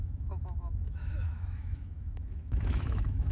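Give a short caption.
Steady low rumble of a car's engine and tyres heard from inside the cabin while driving, with faint voices in the background.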